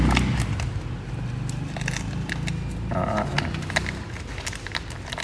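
Small crackles and clicks of hands rolling and pressing a rice-paper roll stuffed with crispy fried giant gourami and herbs, over a steady low hum.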